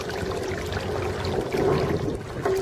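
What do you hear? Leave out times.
Footsteps crunching over beach pebbles and gravel, with many small clicks of stones under a steady rush of noise.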